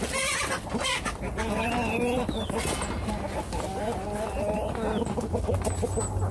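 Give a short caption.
Domestic hens clucking softly as they eat from a metal feed pan, with rustling and a few sharp knocks.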